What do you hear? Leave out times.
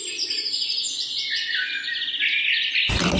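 Small birds chirping over and over, with a few brief rushing noises.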